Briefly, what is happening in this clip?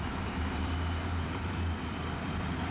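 Diesel engine of a Komatsu D41P crawler bulldozer running as it pushes dirt, mixed with a dump truck's diesel engine nearby: a steady, loud low drone.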